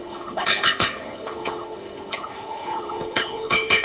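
Steel spoon clinking against a steel bowl and pan while spice paste is tapped out into the curry, with a few sharp clinks that ring on, about a second in and again near the end.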